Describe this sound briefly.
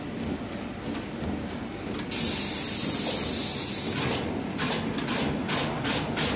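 Flow-wrapping (pillow-pack) machine running.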